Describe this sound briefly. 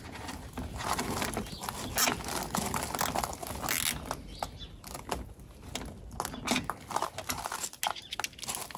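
Scattered small clicks, scrapes and rustling handling noise of a hand screwdriver undoing a screw from a plastic engine-bay panel and driving in a styling bolt with a countersunk washer.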